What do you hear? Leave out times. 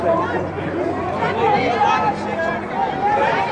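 Indistinct voices of players and onlookers calling and chattering around a touch football field.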